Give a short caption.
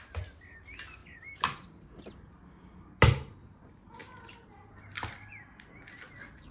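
Sharp knocks of bowls and utensils being handled on a wooden table.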